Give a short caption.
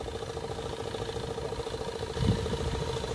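An engine idling steadily out of sight, a constant hum, over uneven low rumbling.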